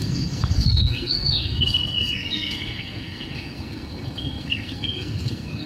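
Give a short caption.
Wild birds calling by a river.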